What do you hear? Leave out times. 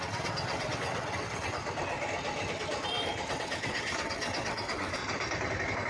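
Engine of a moving road vehicle, heard from on board, running with a fast, even clatter over road noise on a wet street.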